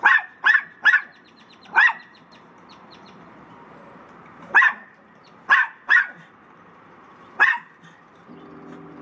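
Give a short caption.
Small dogs giving short, sharp, high-pitched barks, about eleven in loose clusters, in territorial alarm at another dog passing through their yard.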